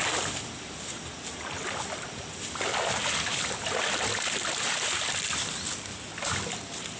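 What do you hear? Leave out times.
Shallow stream water splashing and sloshing around a man wading and hauling a fishing net through it. Scattered splashes.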